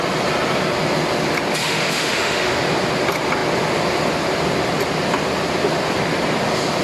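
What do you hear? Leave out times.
Steady hum of running machinery carrying a faint steady tone, with a couple of brief clinks in the latter half.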